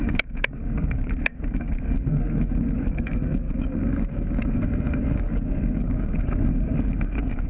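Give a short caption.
Wind buffeting the microphone and tyre rumble of a bicycle riding along a path, with a low wavering hum underneath.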